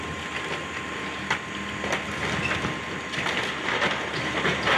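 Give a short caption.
Demolition excavator's diesel engine running with scattered clanks and knocks.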